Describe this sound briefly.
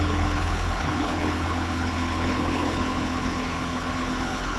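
Handheld machine polisher with a green foam pad running steadily under load, cutting compound into soft car paint on a first correction pass.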